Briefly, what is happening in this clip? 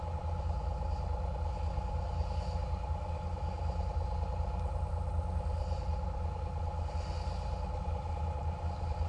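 Catamaran cruiser's engines running steadily under way.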